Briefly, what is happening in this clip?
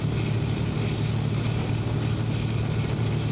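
Twin Maybach diesel engines of Class 52 'Western' diesel-hydraulic D1013 running steadily under way, heard from inside the cab.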